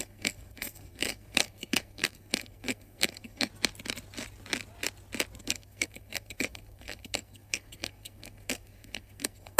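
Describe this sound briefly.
A chunk of dry edible chalk being bitten and chewed close to the microphone.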